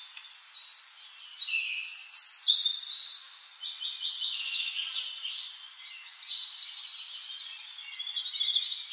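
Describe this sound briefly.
Songbirds singing in bouts of fast, high trills and chirps, several birds overlapping.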